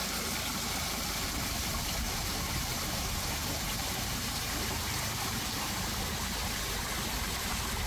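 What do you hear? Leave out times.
Small garden waterfall trickling down a rock wall into a pond, a steady even splashing.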